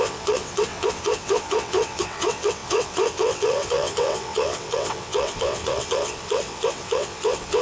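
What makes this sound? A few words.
dog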